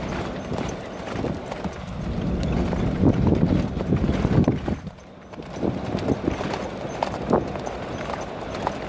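Hoofbeats of a young grey Arabian colt cantering under a rider on hard, dusty dirt: a run of dull thuds, dipping briefly quieter about halfway through.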